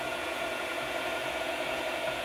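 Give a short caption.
Electric pump of a honey filtering setup running with a steady hum.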